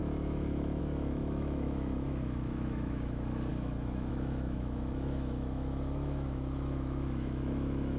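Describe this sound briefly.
CFMoto CForce 520 ATV's single-cylinder engine running steadily under load as the quad climbs a dirt track.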